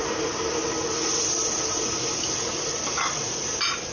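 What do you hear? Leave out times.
Stir-frying in a steel wok on a gas burner: vegetables sizzle steadily as they are stirred and tossed with a wooden spatula.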